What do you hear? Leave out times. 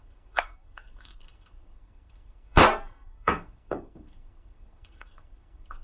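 A!CTION C96 Red9 cap-firing model gun.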